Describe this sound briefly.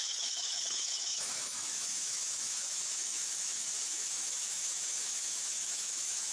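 Homemade liquid-fuelled rocket engine with a convergent-divergent nozzle firing at full power.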